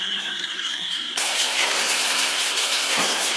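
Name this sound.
running water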